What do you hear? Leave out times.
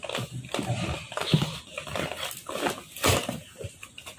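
Cardboard shipping box being torn open by hand: irregular crinkling, scraping and tearing of packing tape and cardboard.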